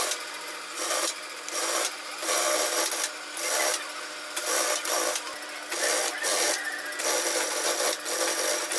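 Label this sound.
sewing machine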